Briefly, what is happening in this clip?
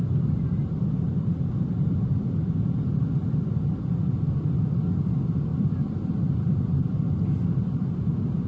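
Steady jet airliner cabin drone in flight: engine and airflow noise heard from inside the cabin, a deep even rumble.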